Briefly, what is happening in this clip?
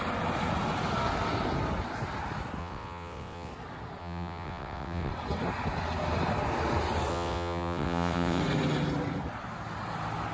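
Highway traffic with semi-trucks and cars going by one after another: the diesel engine rumble and tyre noise swell and fade as each vehicle passes.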